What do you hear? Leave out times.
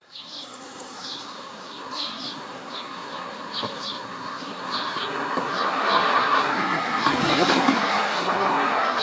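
Small birds chirping and singing repeatedly in short calls.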